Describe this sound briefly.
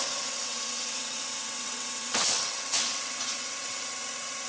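Metalika VPS 2000 GT/A concrete block making line running under test.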